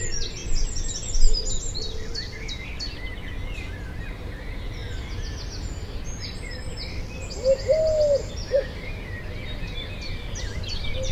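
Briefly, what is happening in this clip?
Birds chirping in several bursts of rapid, high-pitched trills over steady background noise.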